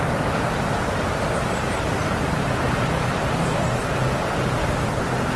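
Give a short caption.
Outdoor harbour-side ambience: a steady wash of distant traffic with a low engine drone, and a few faint high chirps.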